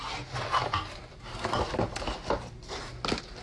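Handling noise on a phone held up to film: about half a dozen sharp clicks and knocks as fingers shift their grip and the phone is repositioned.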